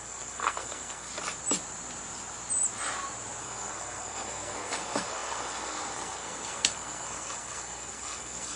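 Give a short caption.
A carving gouge, pushed by hand, cutting into Alaskan yellow cedar: scattered short clicks and scrapes as the edge bites and chips come free.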